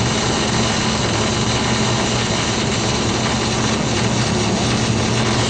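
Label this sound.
hiss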